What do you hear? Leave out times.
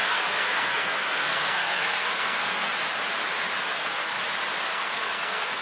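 Steady rushing rumble of O-gauge model trains running on the layout's track, wheels rolling on the rails with no separate clicks standing out.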